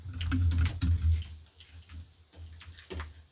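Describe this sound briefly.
Handling noise of a light's plug and cord being checked.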